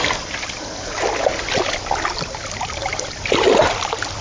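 Shallow running water in a stone-lined stream pool, with small irregular splashes and sloshes as hands grope through it for fish; one short sharp knock about one and a half seconds in, and a cluster of louder splashes near the end.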